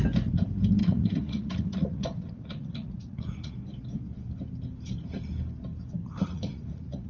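Irregular small metallic clicks and ticks as the two large rear brake caliper bracket bolts are threaded in by hand and the steel bracket shifts against the knuckle, over a steady low background hum.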